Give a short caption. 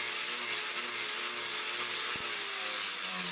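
Electric angle grinder with a sanding disc grinding the steel of an axe head forged from a leaf spring.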